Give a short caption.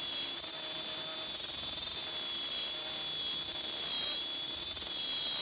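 Electric 90-size RC helicopter in flight, heard from a camera on its tail boom. The electric motor and rotors give a steady high-pitched whine that wavers slightly with changes in head speed, over a low rumble of rotor wash and wind that comes and goes.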